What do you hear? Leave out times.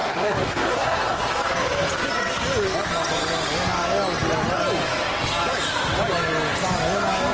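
Basketball being dribbled on a hardwood gym court, with short sneaker squeaks and players and spectators calling out over a steady background of voices in the hall.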